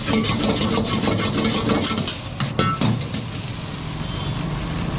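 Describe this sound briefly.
Noodles sizzling in a large steel wok while a long-handled metal ladle stirs and scrapes them, with repeated clanks of the ladle against the wok. A steady low hum runs underneath.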